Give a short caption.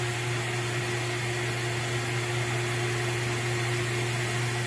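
Car mat washing machine running through its wash cycle on a mat inside it: a steady, loud motor hum with a thinner, higher whine above it.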